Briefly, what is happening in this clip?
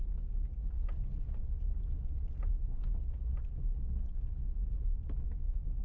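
Suzuki Jimny driving along a rough unsurfaced lane: a steady, heavy low rumble of engine and tyres, with scattered knocks and rattles from the bumpy track.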